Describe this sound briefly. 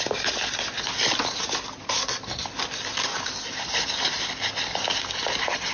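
A paper pleated into a zigzag ring crackling and rustling as hands squeeze and sharpen its creases, fold after fold, making many small irregular crackles.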